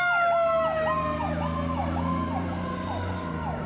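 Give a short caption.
Fire engine responding with its siren wailing, each sweep rising quickly and falling slowly, over the truck's engine rumble.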